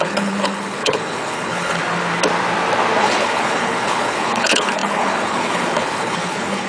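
Small metal clicks and taps as a roller presser foot is fitted by hand onto an industrial sewing machine's presser bar: a few scattered clicks, a sharper cluster a little after four seconds in, over a faint steady hum.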